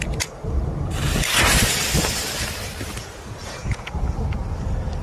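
A couple of sharp lighter clicks, then the joined fuses of a pack of Korsar 2 firecrackers catch and hiss for about two seconds before fading.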